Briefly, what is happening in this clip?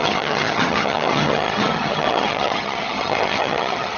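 A long freight train of container flatcars passing close by, its wheels beating out a continuous clickety-clack over the rail joints.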